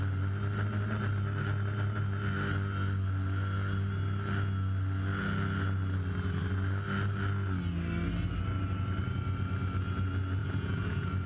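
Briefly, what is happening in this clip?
DJI Phantom quadcopter's motors and propellers running with a steady buzzing hum, heard through the GoPro mounted on the drone.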